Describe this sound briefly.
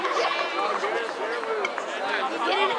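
Several people talking and calling out at once, their voices overlapping into chatter with no single voice standing clear.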